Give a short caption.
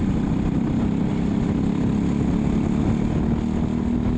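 Racing kart engine running hard at speed, heard from the driver's seat: a steady drone whose pitch rises and dips a little through the corners, over a rush of noise.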